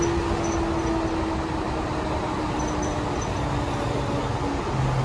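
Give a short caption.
Cabin sound of a New Flyer Xcelsior XDE60 diesel-electric hybrid articulated bus under way at road speed: a steady low hum from its Cummins L9 diesel and BAE HybriDrive series-hybrid drive, over road noise.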